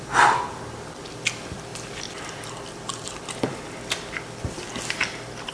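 A man biting into a hamburger and chewing it: a louder bite just before half a second in, then quiet chewing with small wet clicks scattered through.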